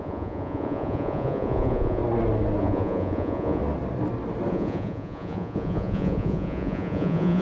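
Vintage tram motor car and its trailer passing close on street track. The motor whine drops in pitch as it goes by, over a low rumble of wheels on the rails.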